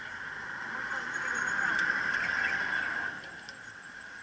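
Wind and rolling noise of a bicycle riding within a large pack of cyclists, swelling louder for a couple of seconds in the middle.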